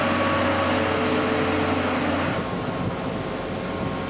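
Steady machinery hum over a wash of wind-like noise, with several humming tones that drop away about two seconds in, leaving a rougher, noisier rush.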